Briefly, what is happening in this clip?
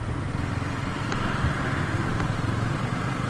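Sport motorcycle's engine running at low revs as the bike rolls slowly.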